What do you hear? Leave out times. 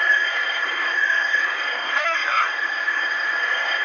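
Sound decoder in an N gauge Dapol Class 66 model playing its diesel engine sound through the loco's small speaker at maximum volume, a steady whine over hiss.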